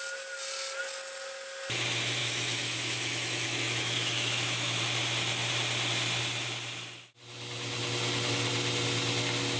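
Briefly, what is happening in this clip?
2x72 belt grinder running a coarse 36-grit belt while a 5160 spring-steel knife blank is ground against it to refine the profile: a steady motor hum under the hiss of steel on the abrasive belt.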